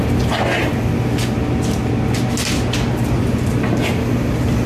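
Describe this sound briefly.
Metal spoon scraping and tapping as sticky oat-and-pumpkin dough is scooped from a bowl and pushed off onto a parchment-lined baking sheet.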